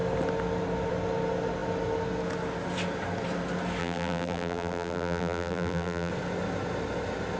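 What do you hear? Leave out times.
Steady mechanical rumble and electrical hum of an M7 electric railcar in operation, heard inside its small restroom. A low hum tone drops out and comes back several times over a higher steady tone.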